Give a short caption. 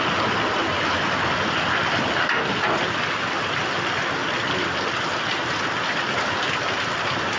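Heavy rain pouring steadily onto the road and the roof overhead.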